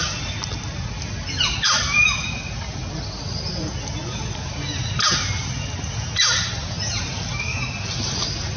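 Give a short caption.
Birds calling in the surrounding trees: four short, sharp calls, each a quick downward sweep, spread through the stretch, with fainter chirps between them.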